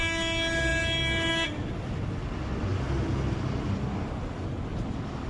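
KSRTC bus horn held in one long steady blast that cuts off about one and a half seconds in, followed by the bus's engine running and road noise.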